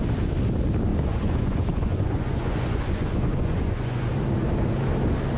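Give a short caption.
Wind buffeting the microphone and water rushing along the hull of a fishing boat underway.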